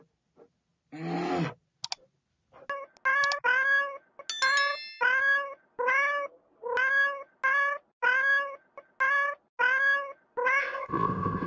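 Domestic cat meowing over and over, about a dozen short, evenly spaced meows. They follow a brief low growl. A bell-like ding chimes among them, and a deep roar breaks in near the end.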